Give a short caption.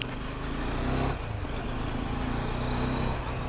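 Bajaj Dominar 400's single-cylinder engine running at low road speed, its pitch stepping up and down several times as the throttle is opened and eased, over a steady haze of road noise.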